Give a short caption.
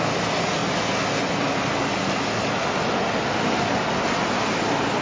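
Steady rush of wind on the microphone and choppy harbour water, with a faint low engine hum underneath.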